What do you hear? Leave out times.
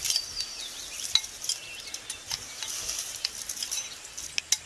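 Metal spoons tapping and scraping against glass bowls as the cooked meat and grains of abgoosht are mashed, many quick irregular clicks.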